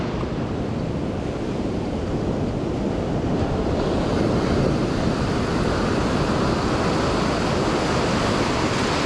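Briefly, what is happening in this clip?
Ocean surf breaking and washing up the beach, with wind buffeting the microphone.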